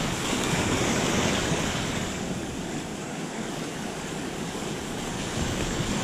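Surf washing and foaming around shoreline rocks, a steady rush of breaking water that eases a little in the middle and builds again near the end.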